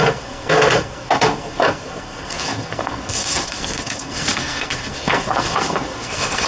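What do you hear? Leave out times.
Irregular clicks and taps of small objects handled on a craft table, with some paper handling: plastic ink pad cases and paper pieces picked up and set down.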